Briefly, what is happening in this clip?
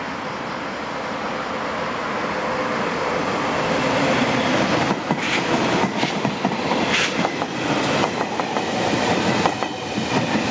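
A double-deck TGV Duplex high-speed train approaches and runs close past.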